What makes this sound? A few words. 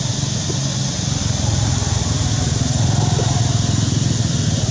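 rumble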